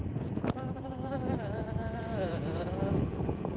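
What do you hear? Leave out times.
Motorcycle engine running with wind buffeting the microphone as the bike rides along.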